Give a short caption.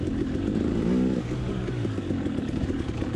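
Off-road motorcycle engine being ridden, revving up and falling back again and again as the throttle is opened and closed.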